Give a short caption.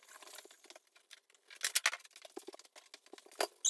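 Scattered clicks and knocks from cleanup work in a bare kitchen.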